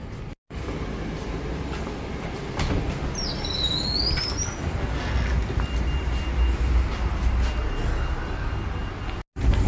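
Outdoor town ambience: a steady low rumble of traffic, growing louder a few seconds in, with a short high chirp about three and a half seconds in. The sound drops out completely for a moment near the start and again near the end.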